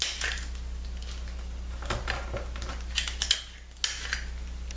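Fingers handling a small strip of clear adhesive tape, with light clicks and short crinkly rustles at irregular intervals. A faint steady low hum runs underneath.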